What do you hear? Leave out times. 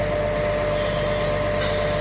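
XCMG 100-ton mobile crane's engine running steadily while it holds a load on the hook, a constant hum carrying a steady whine.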